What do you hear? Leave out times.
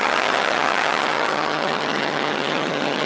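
Rolls-Royce Pegasus vectored-thrust turbofan of an EAV-8B Harrier II Plus jump jet running loud and continuous, its pitch rising and falling slowly several times.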